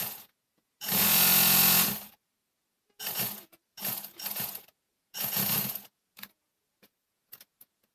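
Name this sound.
sewing machine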